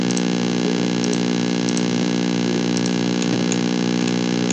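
Steady electrical hum with a constant hiss underneath, and faint scattered ticks of a computer mouse being clicked.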